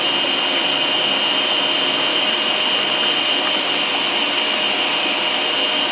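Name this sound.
TIG welding arc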